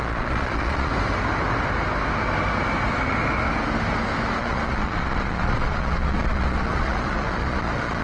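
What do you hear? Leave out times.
Heavy rain pouring onto a flooded street while cars and minibuses drive through the water, their tyres hissing and throwing up spray.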